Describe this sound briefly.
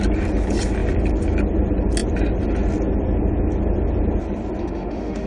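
Steady low hum of a car idling, heard from inside the cabin.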